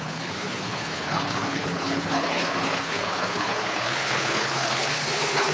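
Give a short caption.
Monster truck engines revving hard, rising and falling in pitch, echoing around a stadium, with voices over them.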